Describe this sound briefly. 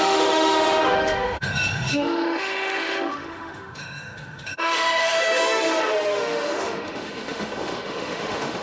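A string of diesel locomotive air-horn blasts, each a steady chord of several tones, cut abruptly one after another. The last blast sags slightly in pitch as the train passes and gives way to the rumble and clatter of railroad cars rolling by.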